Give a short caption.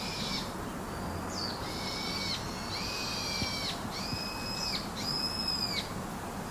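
A bird calling repeatedly outdoors: a series of short, clear whistled notes, each rising and falling, over a steady low background hiss.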